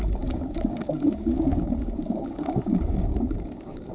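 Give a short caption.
Muffled water noise picked up by a camera held underwater: a loud, low rumble that swells and eases irregularly, with faint clicks and crackles above it.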